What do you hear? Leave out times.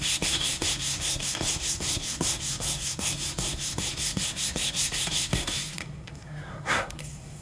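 Split piece of reed cane being sanded on its inside with fine-grit sandpaper.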